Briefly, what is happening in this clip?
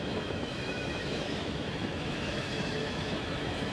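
Freight train's covered hopper cars rolling past at close range: a steady rumble of steel wheels on rail, with a clicking of wheels over the track and a faint high wheel squeal.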